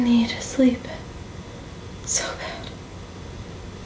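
A woman speaking a few words very softly, half whispered, in the first second, then a brief whispered hiss a couple of seconds later.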